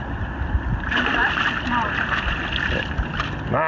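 A smallmouth bass splashing in the water as it is landed in a net, over steady wind and lapping-water noise. A voice comes in loudly just before the end.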